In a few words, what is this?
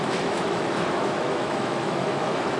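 factory machinery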